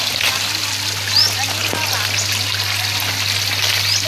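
Water running and trickling in a stone-lined channel, a steady hiss, with a few short high chirps and one sharp click about one and a half seconds in.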